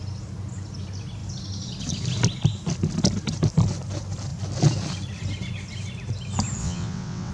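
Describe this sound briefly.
Outdoor ambience of small birds chirping over a steady low hum.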